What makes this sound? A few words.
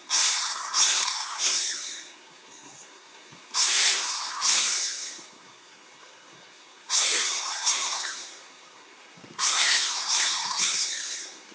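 power drill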